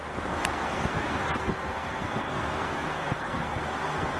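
Steady city road traffic noise: a continuous rush of passing vehicles with a low engine hum underneath.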